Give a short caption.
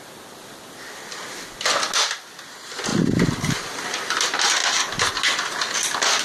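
Plastic body and swing-up doors of a toy remote-control Ferrari LaFerrari being handled: a dozen or so irregular sharp plastic clicks and clacks.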